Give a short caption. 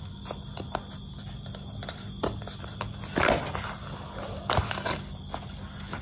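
Paper-and-cardboard packaging of an Apple Watch SE box being handled: scattered taps and clicks.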